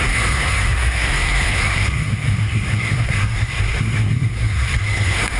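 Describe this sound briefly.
Wind buffeting a GoPro camera's microphone, with the steady drone of the skydiving plane's engine underneath.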